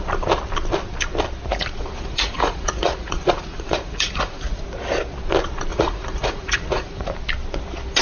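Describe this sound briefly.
Close-miked chewing of cold agar-agar jelly noodles with cucumber and green chili: soft crunching and wet mouth clicks.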